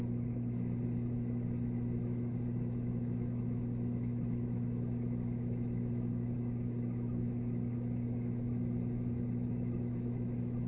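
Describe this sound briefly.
Steady, even mechanical hum of reef-aquarium water pumps, heard from underwater inside the tank.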